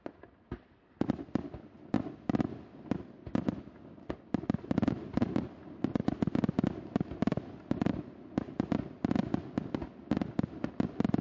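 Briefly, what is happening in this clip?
Senatore Fireworks aerial shells bursting.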